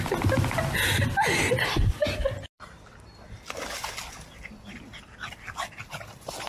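A dog whining and yelping through the loud first few seconds, with calls that fall in pitch. The sound cuts off suddenly, then gives way to quieter scattered scuffling and rustling.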